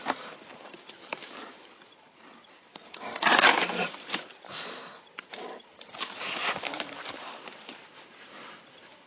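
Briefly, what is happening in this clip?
Lioness growling in irregular bursts while attacking a kudu. The bursts come in loud clusters separated by quieter gaps.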